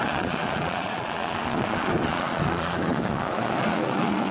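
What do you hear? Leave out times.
Steady loud storm wind mixed with highway traffic noise.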